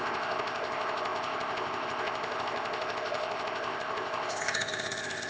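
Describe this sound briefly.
Metal lathe running under power with a steady whine.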